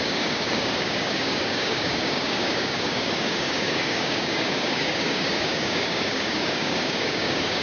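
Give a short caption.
Wide tiered waterfalls cascading over rock ledges into a pool: a steady, even rush of falling water.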